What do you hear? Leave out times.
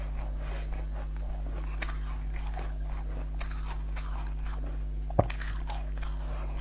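A person biting and chewing crumbly purple pastries close to a lapel microphone, a steady run of sharp, wet crunches with a few louder bites, over a low steady hum.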